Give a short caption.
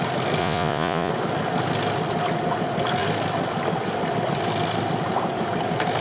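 Steady wind and water noise around a small open boat at sea, with a faint steady hum running underneath.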